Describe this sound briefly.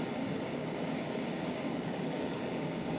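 Campingaz cartridge blowtorch burning with a steady, even hiss of flame while a knife blade is held in it to heat.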